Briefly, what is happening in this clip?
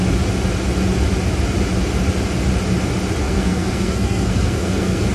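Ford Fiesta's engine idling at a standstill, heard from inside the car: a steady hum with one constant low tone over a low rumble.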